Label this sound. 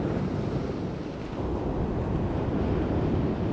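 waves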